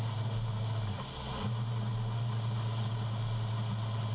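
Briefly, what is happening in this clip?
Suzuki Bandit 650's inline-four engine running steadily while riding.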